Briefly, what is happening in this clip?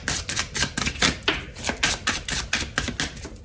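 Tarot cards being shuffled by hand.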